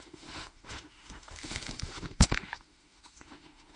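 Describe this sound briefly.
Puppies nuzzling and mouthing at the phone and crawling over fabric bedding: faint, irregular crackles, rustles and contact noises.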